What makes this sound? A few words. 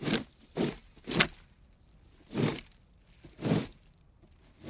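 rake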